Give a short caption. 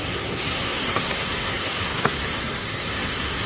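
Raw chicken pieces sizzling in hot oil in a nonstick frying pan, with a steady hiss. A wooden spatula stirs them, knocking lightly against the pan now and then.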